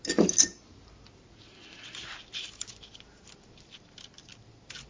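Metal parts of a NuVinci CVT bicycle hub clinking and rattling as they are handled in a gloved hand: a loud clatter of several quick hits about half a second in, then faint clicks and a brief scrape.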